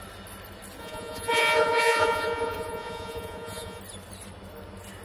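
An electric locomotive's horn sounds one short, steady, high-pitched blast, under a second long, about a second in, over the low background hum of the station.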